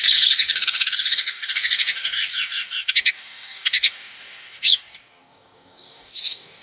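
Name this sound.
songbird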